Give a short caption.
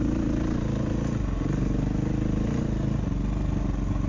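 A 350 cc dirt bike's engine running continuously as it is ridden along a rough trail, the engine note rising and falling with the throttle.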